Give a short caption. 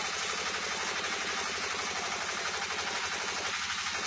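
A loud, continuous rapid rattle of sharp impacts, running on without a break.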